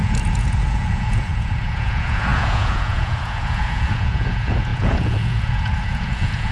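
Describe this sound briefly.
Steady low rumble of a moving vehicle, with a faint steady whine above it.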